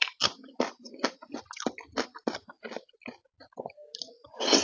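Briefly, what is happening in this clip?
Close-up eating sounds: a rapid string of short wet smacks and squishes as rice and taro root curry are mixed by hand and chewed.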